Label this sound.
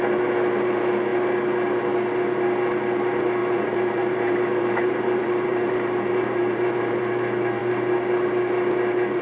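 drill press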